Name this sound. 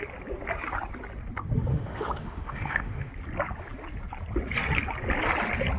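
kayak paddle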